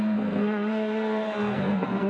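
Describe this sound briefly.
Small race cars' engines revving hard through a tight cone slalom, the pitch climbing and dropping again and again as they accelerate and slow for the cones. Several cars pass one after another.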